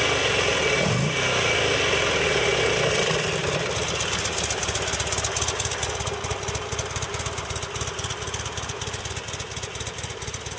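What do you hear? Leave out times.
Buell XB12STT Lightning Super TT's 1203 cc air-cooled V-twin idling.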